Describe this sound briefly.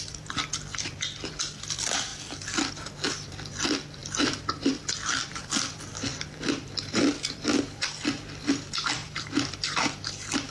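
Close-miked crunching of hard clear ice being bitten and chewed.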